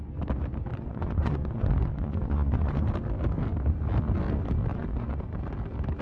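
Storm-force wind hitting the microphone: a loud, gusting low rumble of wind noise with frequent sharp crackles.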